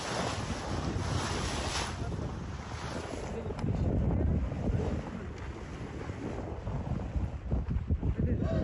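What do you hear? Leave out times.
Wind rushing over the microphone with sea water washing against a boat's hull on open water.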